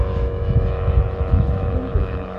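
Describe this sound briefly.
Saito FG-41TS 41 cc flat-twin four-stroke petrol engine driving the propeller of a radio-controlled model airplane in flight, running steadily.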